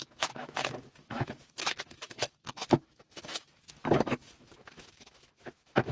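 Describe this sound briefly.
Cured epoxy-and-wood tabletop being pried and peeled off its white melamine mould board: irregular cracking, scraping and knocking of board and resin, with a few longer tearing noises as the mould comes away.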